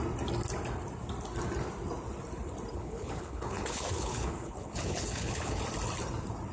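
River water splashing and trickling around hands in the shallows as a catfish is released. The splashing gets louder about three and a half seconds in and goes on to near the end.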